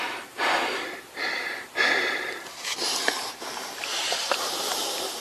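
A man breathing hard through his mouth, about six quick breaths in a row with a longer one about three and a half seconds in: he is out of breath, catching his wind after mountain-biking.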